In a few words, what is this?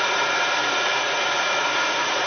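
meat grinder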